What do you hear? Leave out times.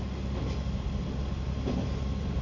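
KiHa 120 diesel railcar running along the line, its engine drone and wheel clicks over the rail joints heard throughout.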